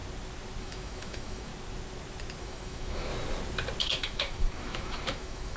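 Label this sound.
computer keyboard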